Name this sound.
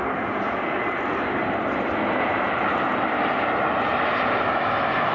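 jet airliner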